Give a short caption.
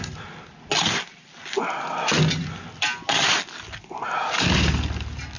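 Steel shovel blade stabbing and scraping into hard, gravelly soil while a trench is dug by hand: repeated irregular crunching strikes with stones and dirt scattering, and a couple of duller thuds.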